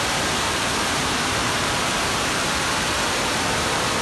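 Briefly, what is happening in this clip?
LS3 V8 crate engine with a Comp Cams camshaft and long-tube headers running at full throttle on an engine dyno. It is heard as a loud, steady, harsh noise with no clear pitch.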